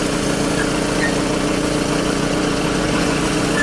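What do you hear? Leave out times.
A crane's engine running steadily as it hoists a net basket of fish.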